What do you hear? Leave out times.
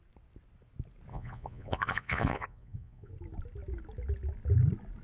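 Seawater splashing and sloshing close to the camera, irregular.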